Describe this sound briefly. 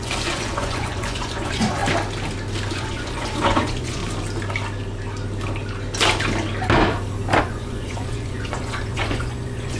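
Kitchen tap running into a stainless-steel sink while dishes are washed, over a low steady hum. Mugs and crockery clink now and then.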